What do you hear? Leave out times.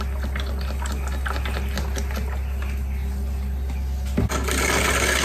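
Handheld battery milk frother whisking milk in glasses of iced coffee, its small motor running with the whisk rattling fast against the ice cubes and glass. It runs in two long spells with a short pause between.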